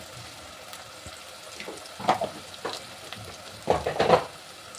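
Chopped onion and ginger sizzling steadily in hot mustard oil in a clay handi, with a metal spoon scraping and stirring in the pot a few times, loudest about four seconds in.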